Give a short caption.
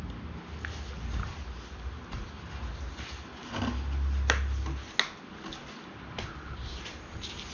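A cloth rag rubbing an oil finish into an oak board, with a few light clicks from a squeeze bottle.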